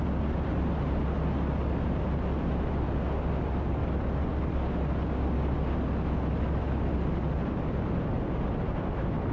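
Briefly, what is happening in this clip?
A Honda CT125 Hunter Cub being ridden: steady wind rush on the microphone over its single-cylinder engine running.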